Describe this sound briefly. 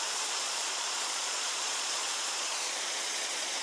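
Fast mountain creek rushing over rocks in rapids: a loud, steady rush of whitewater.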